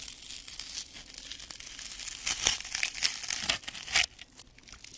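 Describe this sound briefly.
Hands squeezing and crushing cured construction foam.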